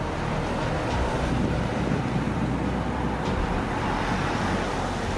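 Steady outdoor rumble of wind on the microphone mixed with distant traffic noise.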